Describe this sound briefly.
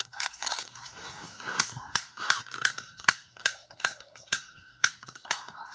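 Airsoft guns firing: many sharp clicking shots, scattered singly and in short quick strings.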